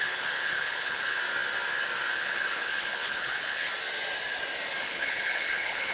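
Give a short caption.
Handheld electric circular saw running steadily at full speed while its blade cuts along a length of worktop, guided by a rail.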